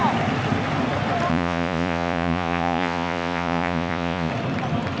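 Pitch-side ambience of a professional football match with no crowd: a steady hiss with faint shouts from players and a few light ticks around the middle.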